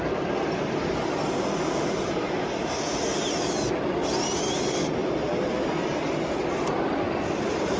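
Steady mechanical din of radio-controlled model construction machines at work, with a model truck's tipper trailer tipping up to dump its load of soil.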